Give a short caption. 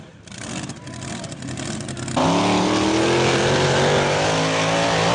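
Mini pulling tractors' racing engines running flat out under load as they drag a weight-transfer sled, several pulls edited together.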